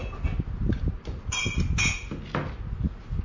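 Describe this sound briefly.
Handling sounds from an E&L AKS-74U airsoft rifle as its top cover is worked and the battery taken out: a string of sharp clicks and metal clinks over low rustling.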